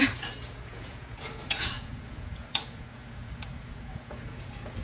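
A metal utensil stirring mashed eggplant and saltfish in a glass bowl, scraping and clinking against the glass. There are a few sharp clinks, the loudest just at the start.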